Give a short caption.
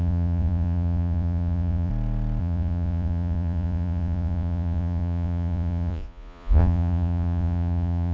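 Car audio subwoofers (two 12-inch) playing a 39 Hz test tone at about 143 dB, heard as a loud, buzzing drone.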